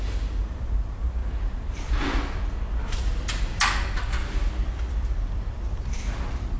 cologne, thürmchenswall, rubble slide
stones sliding down a rubble slide
soundmap nrw: social ambiences/ listen to the people in & outdoor topographic field recordings
July 2009